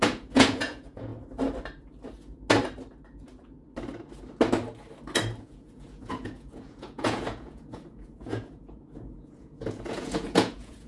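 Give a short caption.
Hand-tool work in a workshop.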